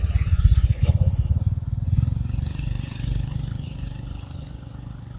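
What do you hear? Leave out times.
A passing motor vehicle's engine, with a low pulsing rumble.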